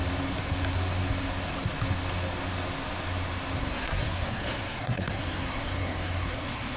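Computer keyboard keystrokes, a few scattered clicks and then a quick run of three about five seconds in, over a steady low hum and hiss.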